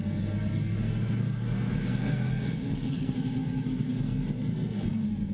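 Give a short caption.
Motorcycle engine heard from the rider's own bike, its pitch rising and falling with the throttle and stepping with gear changes while riding a twisting road, over a steady rush of wind noise.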